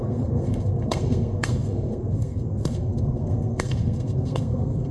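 A series of sharp knocks or clicks, irregularly spaced about half a second to a second apart, over a steady low rumble.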